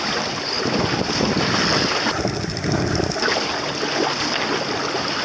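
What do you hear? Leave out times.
Wind on the microphone and water splashing against a small boat's hull while it is underway on choppy sea.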